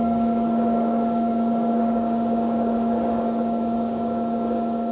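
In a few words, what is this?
singing bowl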